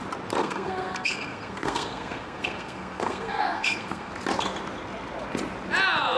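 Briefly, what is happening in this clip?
Tennis rally on a hard court.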